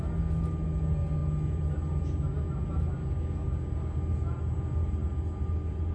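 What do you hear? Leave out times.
Inside a Z 20500 double-deck electric multiple unit drawing into a station and stopping: a steady low rumble and hum with several faint steady electrical whines.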